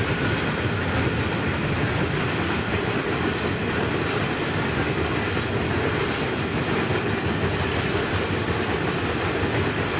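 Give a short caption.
Loaded coal hopper wagons of a freight train rolling steadily past over a level crossing, a continuous loud rolling noise.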